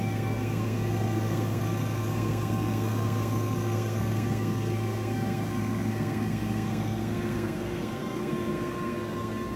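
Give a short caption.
Steady mechanical hum from the powered-up Johnford DMC-2100H CNC bridge mill and its running auxiliary units, with a strong low drone and a few fixed tones above it.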